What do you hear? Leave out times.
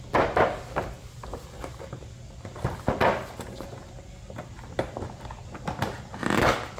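Hands handling a doll's cardboard box with a clear plastic window.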